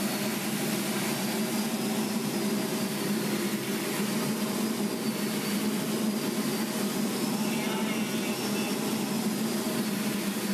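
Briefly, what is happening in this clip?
Jet engine noise heard inside the cockpit of a T-45 Goshawk trainer, whose single turbofan runs steadily on approach to a carrier landing. It is a constant low drone with a high whine that wavers slightly in pitch.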